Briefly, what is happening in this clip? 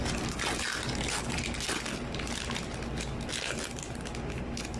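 Foil booster pack wrapper crinkling and tearing open in the hands as a Pokémon card pack is opened.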